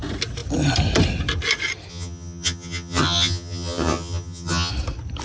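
A screwdriver prying and scraping at parts in an engine bay, giving a scatter of sharp, irregular clicks and knocks.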